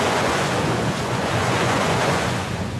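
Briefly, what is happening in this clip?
Sea water rushing and splashing along the hull of a Sabre 36 sailboat as it sails hard upwind through short, choppy seas, with wind buffeting the microphone.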